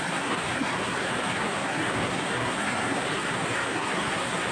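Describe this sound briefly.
Steady rushing of flowing water, even throughout with no distinct events.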